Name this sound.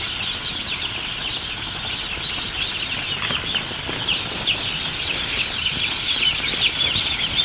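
chicks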